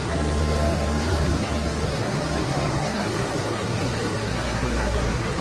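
Boat motor running steadily with a low drone, under wind noise on the microphone.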